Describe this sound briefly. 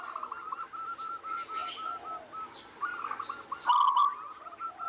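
Zebra dove (perkutut) singing.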